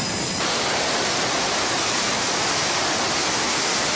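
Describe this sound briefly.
Jet engines running on an aircraft carrier flight deck, a steady loud noise.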